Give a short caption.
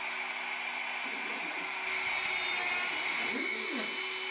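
Bosch Colt palm router on a CNC Mogul machine, its quarter-inch two-flute bit milling pockets in bamboo board: a steady high motor whine over cutting noise.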